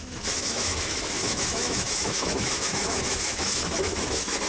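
Utensils being scrubbed by hand: quick, repeated scratchy scouring strokes.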